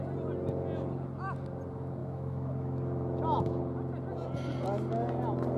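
A steady, low engine drone with several pitched lines, with brief shouts from players on a football pitch over it.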